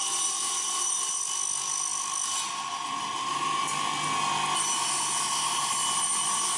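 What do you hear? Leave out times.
CNC router's circular saw blade spinning and cutting: a steady whine over a continuous rasp.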